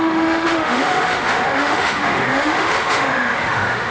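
BMW coupé pulling away at full throttle with its rear tyres spinning and smoking. The engine revs high and holds, then is buried under a dense rush of tyre noise with several sharp pops.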